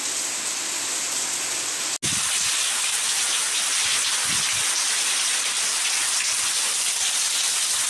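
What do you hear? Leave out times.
Heavy rain falling steadily.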